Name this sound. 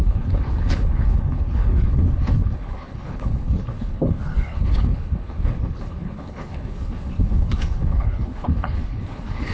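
fishing net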